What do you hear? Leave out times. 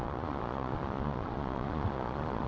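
Wind rushing over a camera microphone on a paraglider in flight, a steady noisy rush.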